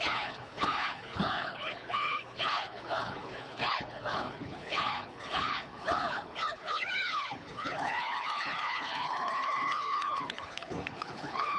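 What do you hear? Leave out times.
A crowd of voices shouting and cheering in quick repeated bursts.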